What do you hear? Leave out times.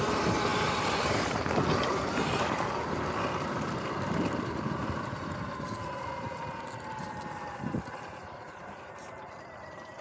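Sur-Ron X electric dirt bike riding over grass: a steady electric-motor whine over a rough rumble of wind and bumpy ground.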